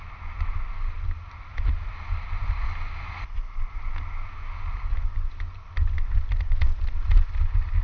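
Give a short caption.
Wind buffeting a bike-mounted action camera's microphone during a fast mountain-bike descent, a heavy gusting rumble, with clicks and rattles from the bike over the rough, rocky trail.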